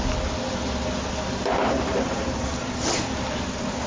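Frying pan of noodles in cream sauce being tossed on a gas stove over a steady kitchen hum. A sharp metal clank of the pan comes about one and a half seconds in, and a shorter swish near three seconds.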